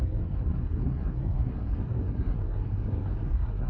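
Steady low rumble of a car's road and engine noise heard from inside the cabin while driving slowly through town.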